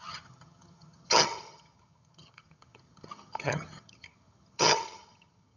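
Coffee slurped hard off a tasting spoon, twice: short, loud sprays of air and liquid about a second in and again near the end, the forceful aspirating slurp used in coffee cupping.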